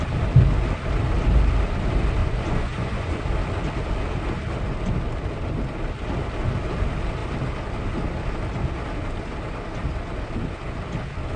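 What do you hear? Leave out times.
Steady low rumble of engine and tyre noise inside a car driving on a wet road in rain.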